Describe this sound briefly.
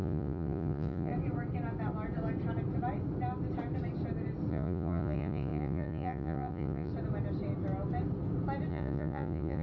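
Airbus A321 cabin noise in flight: a steady drone of engines and airflow.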